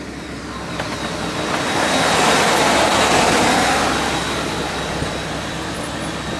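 Six-axle ET22 electric locomotive running light past at close range. The noise swells to a peak about three seconds in and then eases off, with a faint steady high whine running under it.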